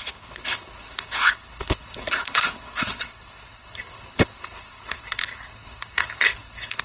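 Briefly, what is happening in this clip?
Small plastic containers being handled: scattered clicks as the stacked pieces are twisted apart and a plastic spatula scraping out the glossy filling.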